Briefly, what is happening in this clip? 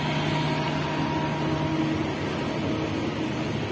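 Steady engine hum and road noise of a moving vehicle, heard from the vehicle itself as it drives along, a continuous drone with no sudden events.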